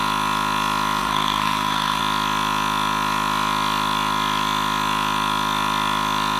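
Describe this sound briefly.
Air compressor running steadily under load as it pumps the launcher's air tank up toward 140–150 psi.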